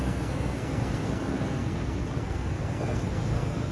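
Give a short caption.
Steady street traffic rumble.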